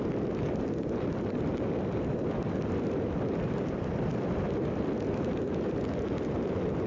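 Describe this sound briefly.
Steady rush of wind over the microphone of a 2007 Triumph Sprint ST 1050 motorcycle riding at road speed.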